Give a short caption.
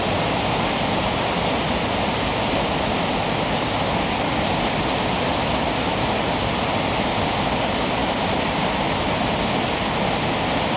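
Whitewater river rapids rushing, a steady unbroken noise of moving water.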